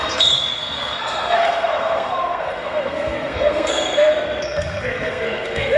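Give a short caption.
Basketball bouncing on a hardwood gym floor during play, with the voices of spectators and players echoing in a large hall.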